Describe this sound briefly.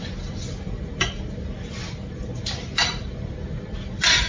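Metal kitchen tongs clicking and knocking against a baking dish as chicken legs are turned over.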